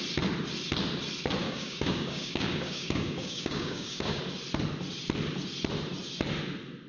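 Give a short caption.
Punches and kicks landing on Muay Thai pads in rapid succession.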